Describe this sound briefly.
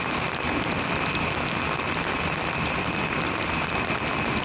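Steady rain falling, with the scattered ticks of single drops hitting hard surfaces. A steady high-pitched tone runs under it.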